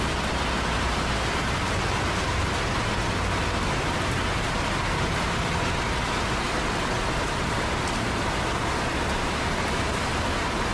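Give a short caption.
Light rain dripping on concrete close by, over a steady rumble and hiss of busy traffic on wet roads below.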